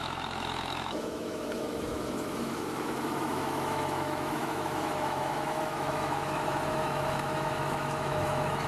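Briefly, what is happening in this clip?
Kubota M9540 tractor's four-cylinder diesel engine running steadily while pulling a disc plough through dry soil.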